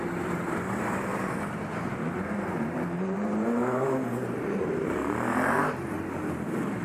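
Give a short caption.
Motorcycles and a trike riding past one after another, their engine notes rising and falling as each goes by and pulls away.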